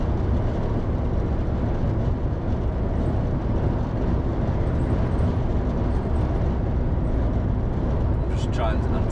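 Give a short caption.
Steady engine drone and road and wind noise heard inside the cab of an HGV lorry cruising at motorway speed.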